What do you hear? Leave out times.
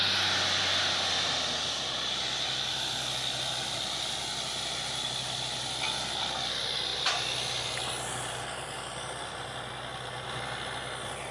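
Truck-mounted borewell drilling rig running: a steady engine drone under a loud hiss.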